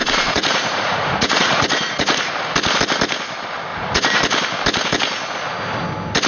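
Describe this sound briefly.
KelTec PMR-30 pistol in .22 Magnum (.22 WMR rimfire) being fired in about six quick strings of several shots each, with short pauses between strings.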